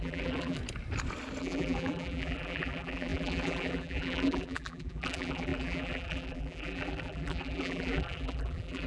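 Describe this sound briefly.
Mountain bike riding fast down a dirt singletrack: tyres rolling over dirt and roots with a steady low hum, and the bike rattling and knocking over bumps many times along the way.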